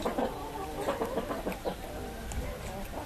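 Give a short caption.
Chickens clucking in short, scattered calls.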